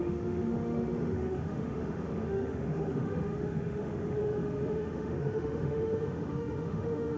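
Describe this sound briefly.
Z2N (Z 20500-series) electric multiple unit running, its traction equipment giving a whine over a low rumble. Several whining tones climb slowly in pitch as the train gathers speed.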